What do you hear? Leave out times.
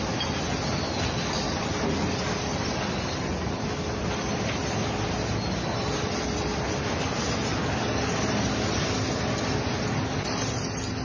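Glass-recycling plant machinery running: conveyors moving broken glass cullet, a dense, steady, even noise with faint steady hums beneath it.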